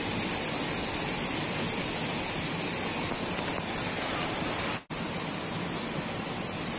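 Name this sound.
rushing noise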